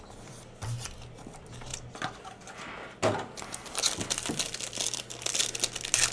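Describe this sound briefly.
Shiny plastic trading-card pack wrapper crinkling and tearing as it is opened by hand.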